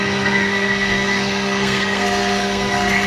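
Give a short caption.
Paint-brush wooden handle sanding machine running steadily: a constant motor hum with a high whine, under a continuous grinding hiss from the wooden handles being sanded between its rollers.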